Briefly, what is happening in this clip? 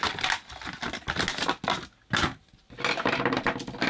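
Clear plastic packaging crinkling and rustling in the hands as it is opened and its contents pulled out, with irregular crackles and small clicks.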